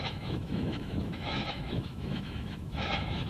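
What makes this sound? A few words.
breathing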